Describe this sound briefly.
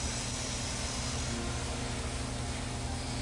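Heavy machinery engine running steadily: a low, even drone with a hiss above it.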